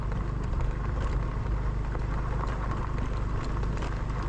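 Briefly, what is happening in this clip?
Small motorcycle engine running steadily while riding a rough forest dirt track, with a constant low rumble and frequent short knocks and rattles as the bike goes over bumps.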